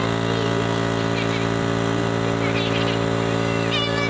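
Portable electric air compressor running with a steady hum, supplying a pneumatic stapler. Birds chirp over it, and there is a sharp click at the very start.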